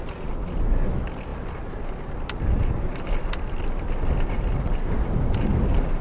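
Riding noise from a bicycle-mounted camera: steady low wind rumble on the microphone from the riding airflow, with tyre and road noise and a few sharp clicks from the bike.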